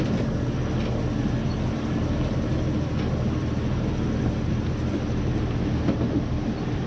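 Ford 9600 tractor's 6.6-litre six-cylinder diesel engine running steadily under light load while pulling a harvest trailer, with a few faint knocks over the top.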